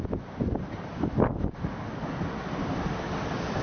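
Strong wind buffeting the microphone: an uneven, gusty low rumble that surges and drops.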